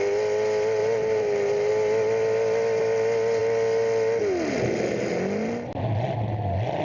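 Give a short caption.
Demolition derby car's V8 engine running through open upright header pipes, revving up and dropping back again and again as the car accelerates, shifts and backs around.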